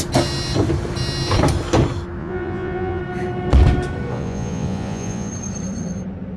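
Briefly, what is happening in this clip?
Electric tram sounds.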